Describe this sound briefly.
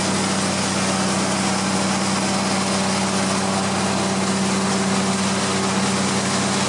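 Honey bees buzzing around an opened hive: many bees together make a steady, even hum.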